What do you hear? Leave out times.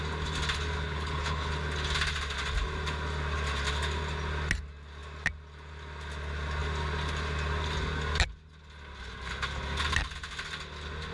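Heavy machine's diesel engine running hard, heard from inside its caged cab, with a clatter of machinery and brush. The higher noise falls away sharply a few times and builds back. Several sharp clanks are mixed in.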